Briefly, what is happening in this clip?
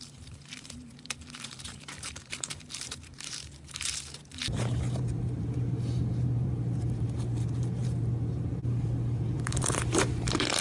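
Slime being squeezed and pressed by hand.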